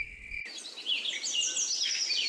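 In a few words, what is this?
crickets and birds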